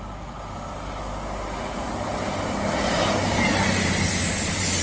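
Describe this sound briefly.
Voyager diesel multiple unit approaching and running past.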